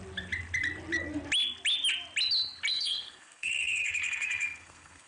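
Malaysian pied fantail (Rhipidura javanica) singing: a run of quick squeaky chirps, then several upward-slurred whistles about one and a half seconds in, and a steady high rattling trill about three and a half seconds in.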